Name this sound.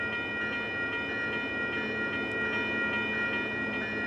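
freight train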